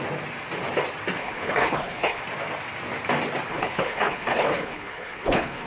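Soy, oyster sauce and soda boiling hard in a frying pan, bubbling and crackling as it reduces and thickens, while a spoon scrapes through it and ladles it over a whole chicken. A single sharp knock near the end is the spoon hitting the pan.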